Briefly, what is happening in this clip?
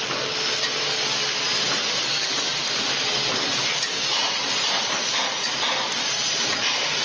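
Poster film-wrapping machine running: a steady, loud mechanical hiss and whir.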